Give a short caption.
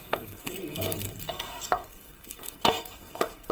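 A pot of stew simmering with a steady bubbling hiss.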